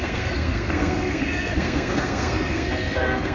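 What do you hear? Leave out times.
Intermodal freight train cars rolling past close by: a steady low rumble of steel wheels on rail.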